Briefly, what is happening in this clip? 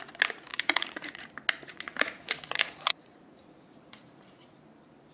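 Foil lid being peeled off a plastic pudding cup.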